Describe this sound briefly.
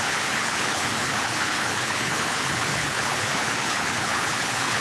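Fast-moving floodwater rushing past in a steady, unbroken torrent, mixed with heavy rain.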